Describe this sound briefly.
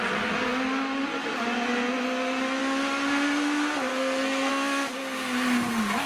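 Rally car engine revving hard as it accelerates, with a brief dip in pitch at a gear change.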